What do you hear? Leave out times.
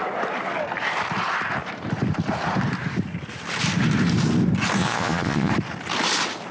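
Racing skis carving and scraping on hard, icy snow through giant slalom turns.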